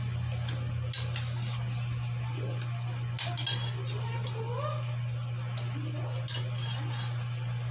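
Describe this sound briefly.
A metal spoon clinks against a cereal bowl while a child eats.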